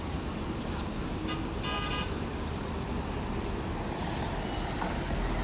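Road traffic passing close by, a coach bus among the vehicles, with one brief car horn toot about one and a half seconds in.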